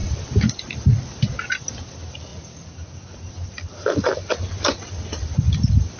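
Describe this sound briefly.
Crabs being eaten by hand: irregular cracks and clicks of shells being broken open.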